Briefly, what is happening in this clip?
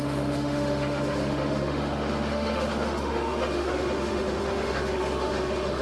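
Detroit Diesel 8V71T diesel engine in a Grant tank running steadily.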